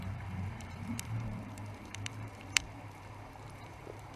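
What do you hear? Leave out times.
Underwater sound picked up through a GoPro's waterproof housing on the sea floor.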